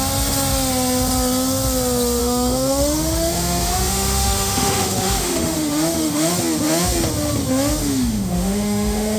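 Motorcycle engine held at high revs during a smoky burnout. Its pitch slides slowly up and down, wobbles quickly up and down for about three seconds past the middle, then settles steady.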